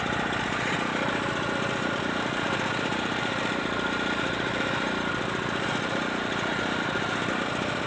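A small engine running steadily at an even speed, with a fast regular chugging pulse.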